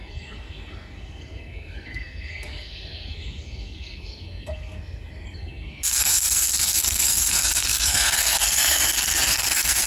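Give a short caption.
Beef steak sizzling in hot oil in a frying pan over a wood fire, pressed down with a wooden spatula.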